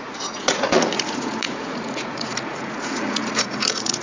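Screwdrivers prying off the worn carbon seal of a 1985 Rolls-Royce Corniche water pump, the press-fit seal breaking up with a series of sharp cracks and crunches, the loudest about a second in.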